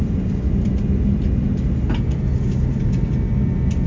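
Steady low rumble of an Airbus A350-900's passenger cabin on the ground, the air conditioning and aircraft systems running, with a faint steady hum under it. A couple of faint clicks sound about one and a half and three and a half seconds in.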